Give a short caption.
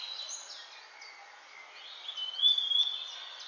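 Birds singing: several overlapping high calls, short chirps mixed with longer whistled notes that slide up and down in pitch.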